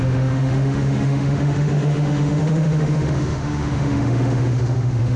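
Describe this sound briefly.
Snowmobile engine running under way up a snow track, a loud steady drone.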